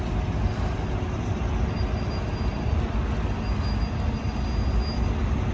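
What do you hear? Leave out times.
Steady low outdoor rumble of road traffic, with no distinct events.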